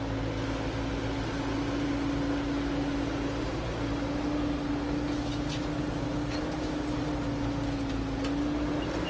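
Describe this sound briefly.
Diesel engine of a Caterpillar hydraulic excavator running steadily while digging and loading, its drone stepping slightly up and down in pitch, with a few faint knocks scattered through.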